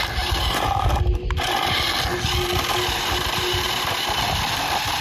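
Electric drive motor and gearbox of a remote-control model tractor whirring steadily as it drives on dirt and rears up on its rear wheels. A brief dip about a second in.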